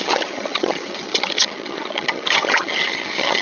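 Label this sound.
stream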